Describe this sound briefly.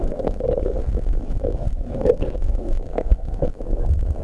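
A child plunging into a swimming pool, heard from a microphone under the water.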